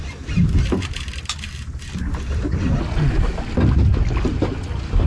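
Wind buffeting the microphone over the low rumble of a boat at sea, with a few knocks and bumps, the loudest about four seconds in.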